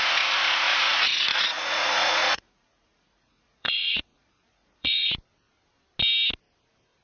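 A loud, steady hiss of noise that cuts off abruptly about two and a half seconds in. After a short silence come three short, identical bursts of warbling data tone about a second apart: the Emergency Alert System end-of-message tones that close the alert. A brief blip follows just before the end.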